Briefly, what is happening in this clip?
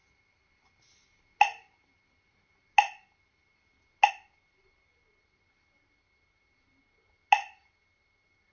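Touch-feedback blips from a 7-inch GPS navigator as its on-screen menu buttons are pressed: four short, identical pitched blips.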